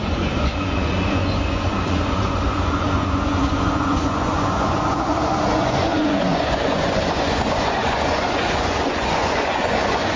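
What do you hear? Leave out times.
TGV high-speed train running past a station platform: a long, steady rush of wheel and air noise with a clickety-clack of the wheels and a faint droning tone that comes and goes.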